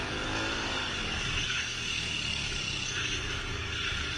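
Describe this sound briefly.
Single-cylinder engine of a historic ESO 500 racing sidecar outfit under hard acceleration, its pitch rising and falling through the gear changes.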